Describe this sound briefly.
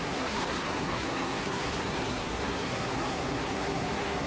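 Small Atlantic surf waves washing up a sandy beach and drawing back, a steady wash of water.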